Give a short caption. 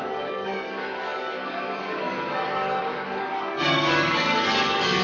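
Church tower bells ringing changes, many bell tones overlapping.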